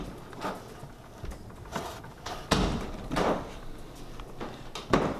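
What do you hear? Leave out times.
A series of irregular knocks and thumps, about half a dozen, with rustling between them.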